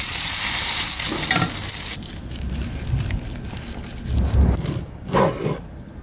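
Breaded plaice fillets frying in a pan of oil and butter: a dense, steady sizzle that cuts off about two seconds in, leaving sparser crackling that fades away. A few dull knocks come near the end.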